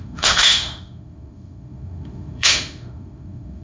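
Glock 23 striker, fitted with a ZEV 2 lb reduced-power striker spring, snapping forward in the slide during a pencil test. A sharp double click comes about half a second in and a single click about two and a half seconds in. The test shows the lighter spring still drives the striker hard enough to make the pencil jump.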